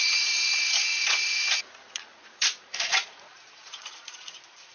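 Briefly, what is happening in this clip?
Metal parts and pliers clinking and tapping against steel at a bench vise, many sharp clicks over a steady high-pitched whine.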